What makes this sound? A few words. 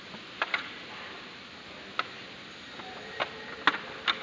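door hardware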